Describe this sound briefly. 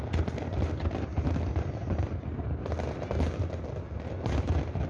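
Large aerial fireworks display.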